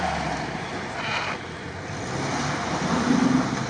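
Suzuki Jimny crawling through snowy ruts: its engine running at low revs under the hiss of tyres churning snow, with wind buffeting the microphone.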